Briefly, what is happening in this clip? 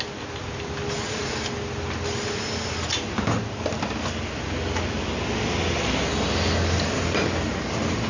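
Hand work on a petrol chainsaw's engine: metal parts clinking and knocking as it is taken apart, over a steady background of street traffic with vehicle horns.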